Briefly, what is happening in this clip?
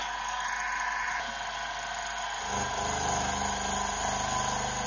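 Benchtop milling machine running.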